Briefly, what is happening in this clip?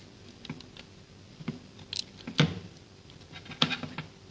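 Irregular clicks and light knocks of handling: a USB cable, a plastic USB power meter and a power bank being picked up, plugged together and set down on a wooden chair seat.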